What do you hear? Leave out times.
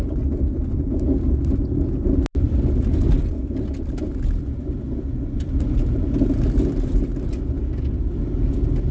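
Steady low rumble of a vehicle driving on a gravel road, heard inside the cabin: engine and tyres on loose gravel, with a couple of brief louder spells of noise.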